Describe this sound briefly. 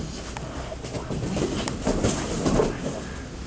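Grappling on a mat: gi fabric rustling and bodies shifting, with scattered thumps and knocks.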